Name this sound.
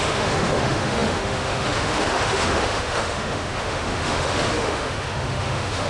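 waves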